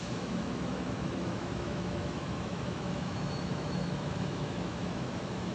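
Steady noise of heavy road traffic, buses and cars, with an LRT Line 1 light rail train approaching along the elevated track. A short hiss comes right at the start.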